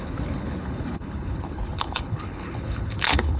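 A spaghetti squash being torn apart by hand: two small cracks a little after one and a half seconds in, then a louder crunching crack of the rind and flesh splitting about three seconds in.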